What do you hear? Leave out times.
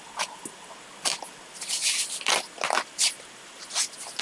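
Hands handling and arranging pieces of fabric.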